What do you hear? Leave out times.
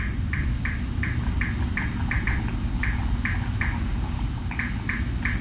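Cat chewing dry kibble from a bowl.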